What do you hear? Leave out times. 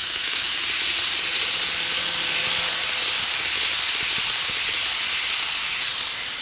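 Kato N-scale E233 series model train running past on the track.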